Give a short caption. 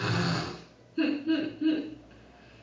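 A woman laughing.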